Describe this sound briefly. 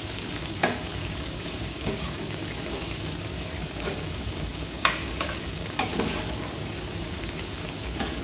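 Oil sizzling steadily as food fries in an aluminium wok, with a metal spoon clinking sharply now and then against an aluminium pot and plate.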